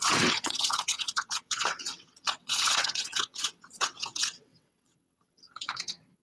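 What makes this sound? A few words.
plastic packaging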